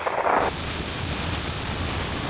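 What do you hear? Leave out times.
Tuned BMW 3 Series cars running flat out in a rolling drag race: a steady rush of engine, tyre and wind noise.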